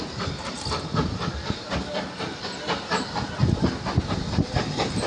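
Steam locomotive approaching under steam: exhaust beats and hiss with wheels knocking over the rail joints, growing louder in the second half.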